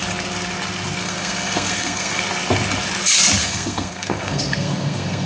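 Water pouring into a steel kadai of thick curry gravy, splashing and filling, with small knocks of the pan and spatula. A brief sharp noise stands out about three seconds in.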